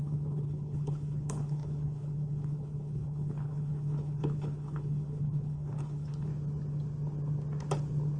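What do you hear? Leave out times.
Scattered crinkles and clicks of plastic shrink wrap being picked at and peeled off a VHS tape case, over a steady low hum.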